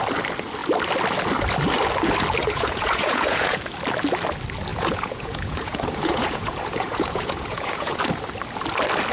Recorded on a Zoom H4n internal mics.
The wind was pushing the water onto the rocks at the side of the road, and also rustling the reeds nearby to the right.